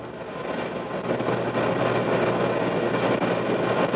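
Steady mechanical rumbling noise at the launch pad that builds over the first second and then holds evenly.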